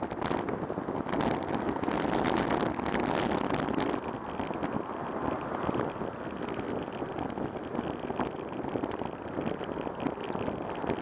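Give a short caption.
Bicycle riding along a city street: steady road and wind noise with frequent light clicks and rattles.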